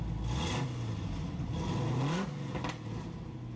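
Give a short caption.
Crate GM 350 small-block V8 with full-length headers, heard at the tailpipes.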